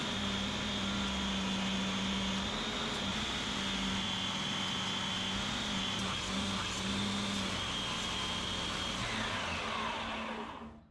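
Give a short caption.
Belt grinder starting up and running with a steady high whine and a low hum while its abrasive belt grinds a steel spear head made from car spring steel.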